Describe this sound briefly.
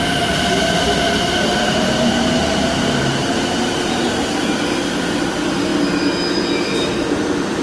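Electric commuter train pulling into the platform alongside and slowing to a stop.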